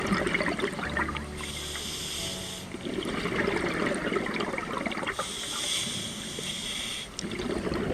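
Scuba diver breathing through a regulator underwater: a hissing inhale alternating with a gurgling rush of exhaled bubbles, about three breaths in slow, regular rhythm.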